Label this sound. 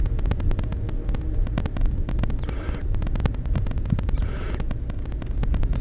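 barn owl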